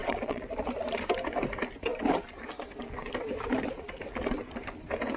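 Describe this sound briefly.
Santa Cruz Heckler mountain bike ridden over a rocky forest trail: tyres rolling and crunching on dirt and rock, with a steady rattle of chain and frame and many small knocks from the bumps.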